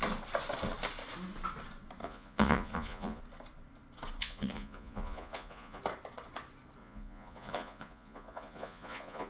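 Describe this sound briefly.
Plastic shrink-wrap being torn and crinkled off a sealed box of trading cards while the cardboard box is opened and handled.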